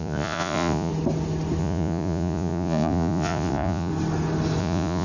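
Microwave oven running on full power with a steady hum, heating a bottle of agarose gel solution to the boil. Three short sharp knocks break in, the last about four seconds in being the loudest.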